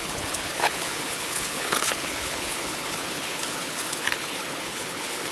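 A few short, light clicks and clinks of metal skewers and tableware being handled, over a steady rushing background noise.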